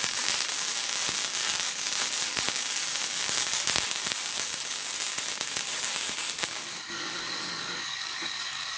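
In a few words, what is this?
welder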